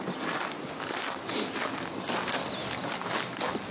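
Footsteps on loose gravel: a string of uneven crunching steps.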